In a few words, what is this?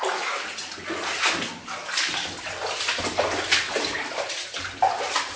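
wading water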